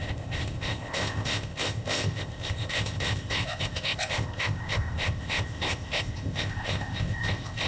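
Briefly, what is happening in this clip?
Razor-blade scraper rasping across an LCD panel's glass in quick back-and-forth strokes, scraping off old polarizer glue residue.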